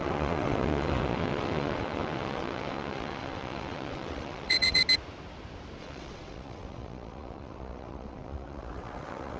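Ocean waves washing ashore, swelling about half a second in. About four and a half seconds in, a countdown timer alarm sounds four quick, high beeps as the timer reaches zero.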